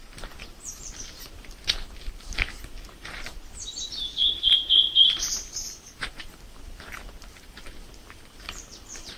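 Steady footsteps crunching on a dirt forest trail. About halfway through, a songbird sings a phrase of high notes stepping downward and ending in a quick rising note, and a few brief high chirps come near the start and later on.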